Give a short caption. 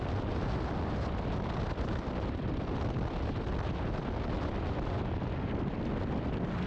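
Loud, steady wind noise blasting the camera microphone of a scooter rider moving at about 60 to 75 km/h.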